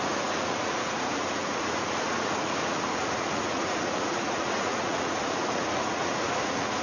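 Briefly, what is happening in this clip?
Long multi-head industrial embroidery machine running, the combined clatter of its many needle heads merging into a loud, steady, even noise.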